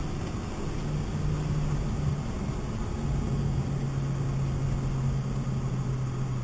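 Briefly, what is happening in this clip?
Stock 2012 Mitsubishi Lancer's engine, heard from inside the cabin while it is driven at speed around a race track, over steady road and tyre rumble.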